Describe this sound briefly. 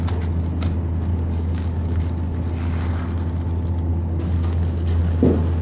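Clear plastic rhinestone transfer film crackling and crinkling as it is peeled off fabric and crumpled by hand, over a steady low hum.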